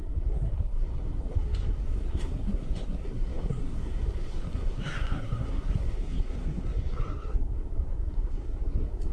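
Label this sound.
rumble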